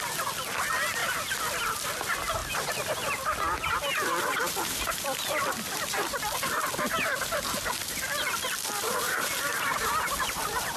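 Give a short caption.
A large flock of free-range chickens clucking and calling together in a dense, continuous chatter of overlapping short calls.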